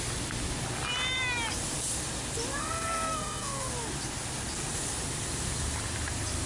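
A cat meowing twice: a short call about a second in, then a longer meow about two and a half seconds in that rises and falls.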